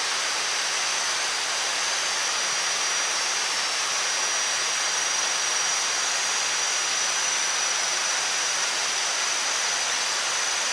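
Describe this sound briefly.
Steady outdoor background noise: an even rushing hiss with a thin, high, steady whine running through it.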